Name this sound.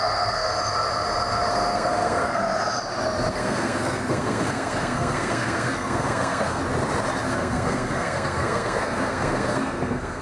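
train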